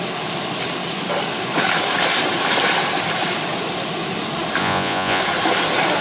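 A small waterfall and stream rushing steadily, with a swimmer's kicks and strokes splashing through the pool. The loudest splashes come about one and a half seconds in, with more around four and a half seconds in.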